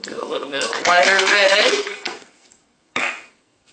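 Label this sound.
voice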